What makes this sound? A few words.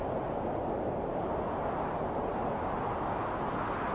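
rumbling noise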